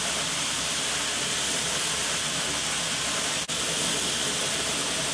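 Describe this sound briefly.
Grout spray nozzle on a hose, hissing steadily as grout is sprayed onto a rock face.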